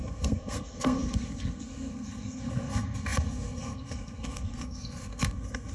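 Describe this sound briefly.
Heavy flat trimming blade shearing through a donkey's hoof horn: a series of sharp cracks at irregular gaps.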